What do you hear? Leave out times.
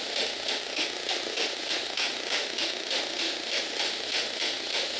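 Lego Technic four-legged walking robot driven by a Power Functions motor.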